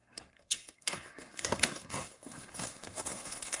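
A cardboard trading-card box being opened by hand: a sharp snap about three-quarters of a second in, then irregular crackling and rustling as the lid is worked open and the foil-wrapped packs inside are handled.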